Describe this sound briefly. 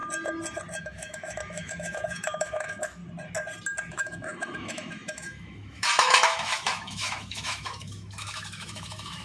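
Glass sediment bowl of a tractor's diesel filter being scrubbed clean, ringing and clinking in quick repeated strokes.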